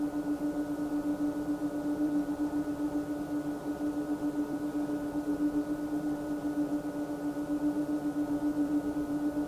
Audun-le-Tiche, France - The pumps
In Audun-Le-Tiche mine, some pumps are working, extracting water for domestic use. The sound of the pumps, very far from us, is typical. You can hear it in a large part of this mine. It's recorded here from the underground pool, the pumps are many meters above.
20 August, 11:00